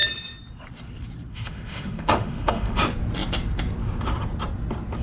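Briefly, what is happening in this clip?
Socket ratchet clicking in rapid strokes as it undoes the minibike's rear axle nut.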